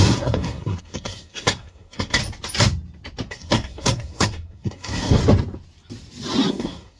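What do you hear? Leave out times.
Handling noise from moving gear about on a hard floor: a string of sharp knocks and clicks with stretches of rustling between them, as a plastic toolbox is picked up and handled.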